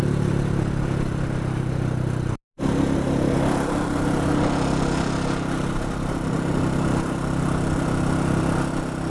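Motorcycle engine running steadily at highway cruising speed, under a steady rush of wind on the helmet-mounted microphone. The sound cuts out completely for a fraction of a second about two and a half seconds in.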